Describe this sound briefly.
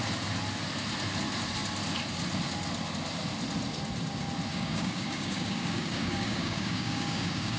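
Massey Ferguson 8S tractor running under load, pulling a Massey Ferguson 2270XD large square baler that is baling straw. The engine sound is steady, and the baler's mechanism adds a rhythmic clatter.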